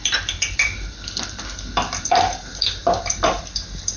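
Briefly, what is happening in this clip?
Dry red chillies and bay leaves crackling in hot oil in a kadai, a scatter of short, drip-like pops, with a wooden spatula stirring them.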